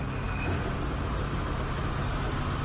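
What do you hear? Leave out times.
Polaris snowmobile's two-stroke engine idling steadily on its first start of the season.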